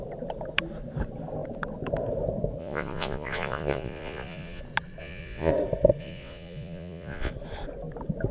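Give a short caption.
Underwater sound of scuba divers' exhaust bubbles rising past the camera.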